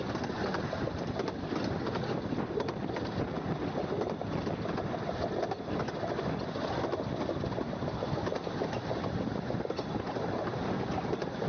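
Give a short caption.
15-inch gauge miniature railway train running along the line, heard from on board: a steady rumble and rattle of wheels on rails, with occasional faint clicks.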